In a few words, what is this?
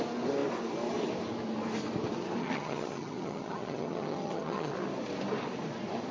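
jet ski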